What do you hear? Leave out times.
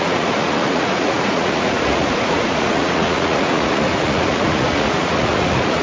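Steady rush of flowing water, even and unbroken, with no other sound standing out.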